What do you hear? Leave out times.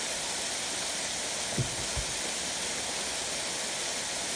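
Waterfall: water falling down a rock face and splashing onto boulders, a steady rushing hiss. A few brief low thumps cut through it.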